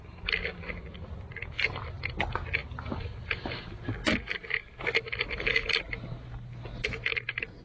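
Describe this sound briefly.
Hands working amplifier wiring through a car's interior: irregular clicks, scrapes and rustles.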